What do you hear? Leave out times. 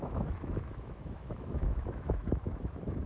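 Wind buffeting the microphone as a low, uneven rumble, with scattered footsteps on a dirt trail.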